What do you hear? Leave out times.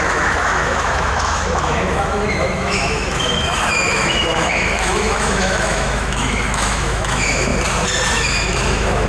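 Indistinct voices echoing in a large sports hall, with a few scattered thumps.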